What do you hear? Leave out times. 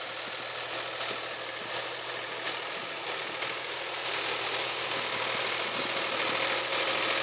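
Diesel farm tractor engine running under load while ploughing wet paddy soil, growing steadily louder as the tractor comes close.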